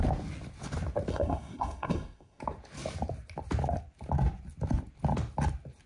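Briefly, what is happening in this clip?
A dog gnawing and crunching a lamb bone: irregular cracks and chews.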